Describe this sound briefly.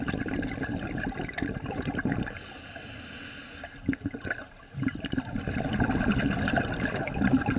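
Scuba regulator breathing heard underwater: a short hiss of each inhalation through the demand valve.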